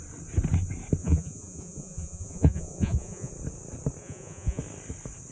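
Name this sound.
footsteps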